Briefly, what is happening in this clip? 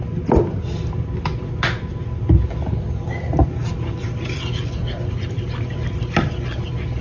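Ketchup squeezed from a plastic squeeze bottle into a pan of sauce, with scattered clicks and knocks as the bottle is handled and set down.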